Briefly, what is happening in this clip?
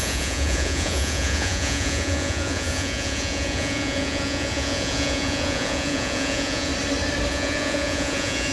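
Loaded freight cars of a mixed freight train rolling past on steel wheels.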